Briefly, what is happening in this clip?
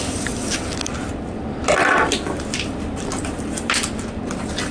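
Utility knife cutting packing tape on a small cardboard box.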